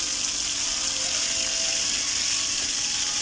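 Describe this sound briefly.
Flour-dredged fish frying in a pan of hot oil, a steady sizzle throughout.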